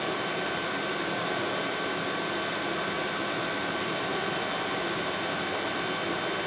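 Fryer MC-60 vertical machining center's spindle running free at a steady 6000 RPM: a constant high whine made of several fixed tones over an even hiss.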